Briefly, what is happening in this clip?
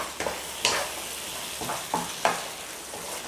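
Wooden spatula stirring a thick chicken curry in a frying pan, the sauce sizzling steadily, with a dozen or so irregular scrapes and knocks of the spatula against the pan.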